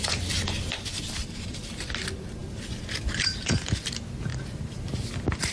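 Small clicks and rustles as a cigarette and lighter are handled, with a sharp click about two-thirds of the way in as the lighter is struck, and another sharp click near the end.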